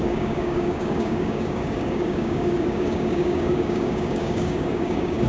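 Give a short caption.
Boeing 787-9's GEnx-1B turbofan engines running steadily after a simultaneous start, heard from across the apron as an even rumble with a steady low hum.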